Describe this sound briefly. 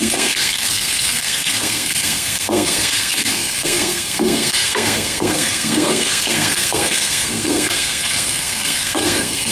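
Wooden spatula stirring and scraping inside a terracotta clay pot of ginger-garlic-green chilli paste, curry leaves and chillies frying in sesame oil. The oil sizzles steadily under repeated scraping strokes.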